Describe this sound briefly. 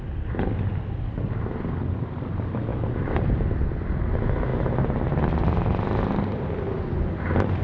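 Scania 4-series truck diesel engines revving hard under acceleration, loud.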